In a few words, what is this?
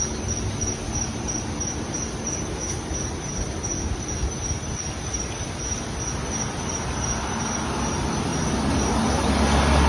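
cricket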